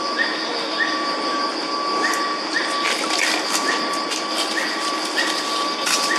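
Forest ambience: a steady high insect buzz with a short chirp repeating a little under twice a second, and a few sharp clicks about halfway through and near the end.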